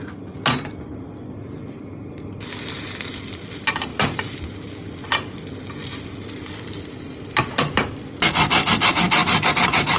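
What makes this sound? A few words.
food preparation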